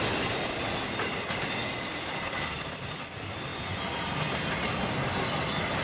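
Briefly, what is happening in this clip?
Double-stack intermodal freight train's well cars rolling past at speed: a steady rumble and rattle of steel wheels on the rail.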